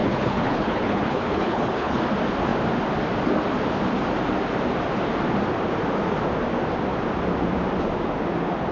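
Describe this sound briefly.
Underground cave river rushing and cascading over rocks, a loud steady wash of water noise.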